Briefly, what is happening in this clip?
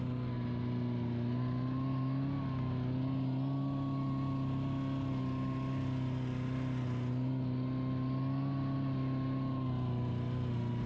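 Car engine running while driving.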